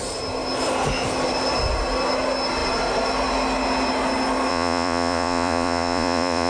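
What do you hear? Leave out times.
Built-in electric air pump of an air mattress switched on and running steadily as it inflates the mattress.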